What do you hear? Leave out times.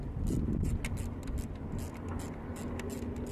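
Irregular small metal clicks and taps of a hand tool working on the injection-pump gear and mounting of a Caterpillar 3054C diesel engine during installation of the injection pump, over a low background rumble.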